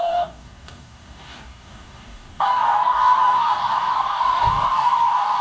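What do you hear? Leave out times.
Male Magicicada tredecim periodical cicada calling.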